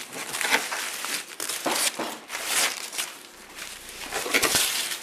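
Paper gift wrap being torn open and crumpled by a child's hands, in irregular rustling, ripping bursts.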